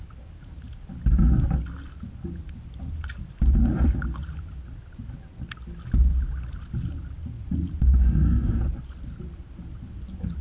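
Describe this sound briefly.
Kayak paddle strokes.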